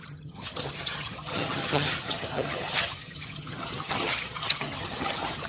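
Sea water sloshing and lapping against a small outrigger canoe, with wind buffeting the microphone and a few light knocks.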